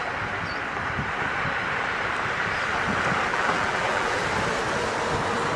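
Electric passenger train rolling across a stone-arch viaduct at a distance: a steady wash of wheel-on-rail noise that swells a little midway, with wind on the microphone.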